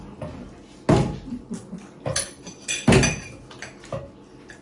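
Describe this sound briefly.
Partly filled plastic water bottle flipped and landing on a table.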